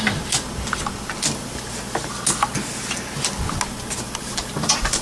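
Plastic poker chips and playing cards handled on a wooden tabletop: scattered sharp clicks and taps at irregular intervals.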